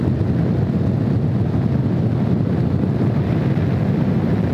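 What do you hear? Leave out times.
Steady wind rushing over the microphone of a Honda VFR750 motorcycle at cruising speed, with the bike's V4 engine running under it.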